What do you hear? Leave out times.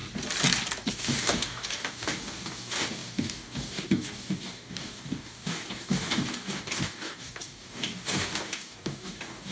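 27-day-old Entlebucher puppies moving about.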